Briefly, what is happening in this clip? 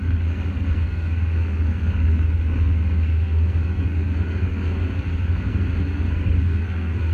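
Steady, muffled low rumble of a car driving at speed: road and wind noise picked up by a camera mounted outside on the bonnet.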